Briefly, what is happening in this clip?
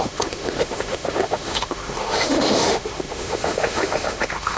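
A man chewing a full mouthful of scrambled eggs.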